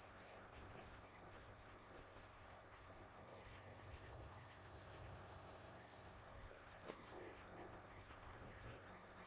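Steady, high-pitched chorus of insects, holding level throughout, with one faint tick about six and a half seconds in.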